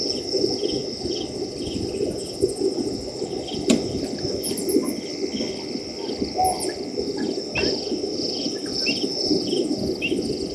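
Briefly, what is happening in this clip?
Night chorus of crickets and other insects.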